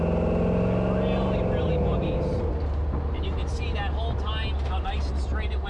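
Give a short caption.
Ford 351 Windsor V8 in a 1976 Ford Bronco accelerating under throttle.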